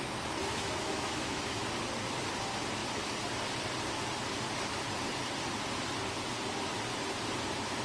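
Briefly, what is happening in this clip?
Whitewater of a rocky stream rushing and splashing over a small fall, a steady even rush of water.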